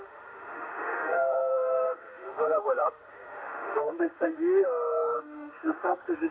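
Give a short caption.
Another station's voice received over a 27 MHz CB transceiver in upper sideband (SSB): continuous talking, thin and tinny, with no bass and no top.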